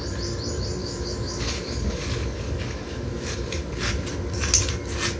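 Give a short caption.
Green banana hands being broken off the stalk and dropped on a tiled floor: scattered snaps and knocks.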